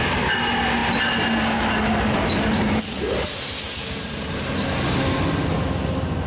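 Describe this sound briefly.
Amtrak Cascades passenger train: first the approach, with a steady layered tone and a slowly falling low tone.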